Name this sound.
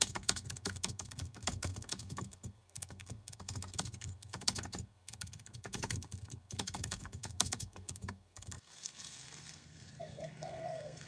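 air rifle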